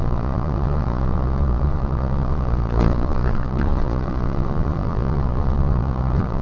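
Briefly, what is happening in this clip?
Mercedes-Benz Unimog's diesel engine running steadily as the truck rolls slowly along a dirt road, with low rumble from the drivetrain and tyres.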